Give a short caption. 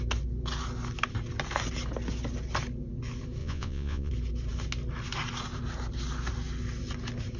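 Paper being handled and rubbed on a work table: scratchy rustling strokes and a few light clicks, over a steady low hum.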